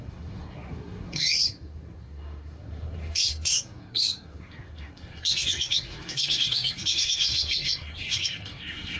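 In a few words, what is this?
finch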